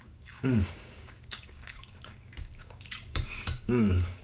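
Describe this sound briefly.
Close-miked eating of spaghetti and chicken parmesan: wet chewing and slurping of noodles, with repeated clicks of a fork against the plate.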